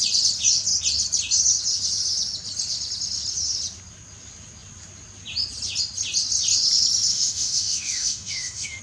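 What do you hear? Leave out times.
Small birds chirping and twittering rapidly and continuously in high, dense runs of notes.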